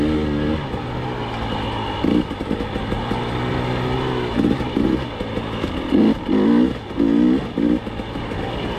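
KTM 300 two-stroke dirt bike engine running, revved in short bursts of throttle several times over a steady low note.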